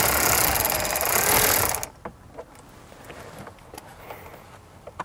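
Ratchet wrench spinning a 7 mm dash bolt out of the radio mount, a rapid run of clicking for about two seconds, then a few faint light clicks as the loosened bolt is handled.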